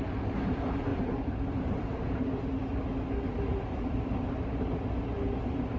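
Tokyo Metro 03 series train running at speed, heard from inside the passenger car: a steady rumble of wheels on rail with an even low hum over it.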